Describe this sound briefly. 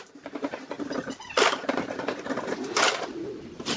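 Metal bar clamps being loosened and taken off a wooden frame: a run of sharp clicks and knocks from the clamp jaws and bars.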